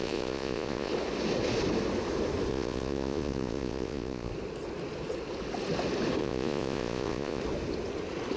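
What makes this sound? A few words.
sea waves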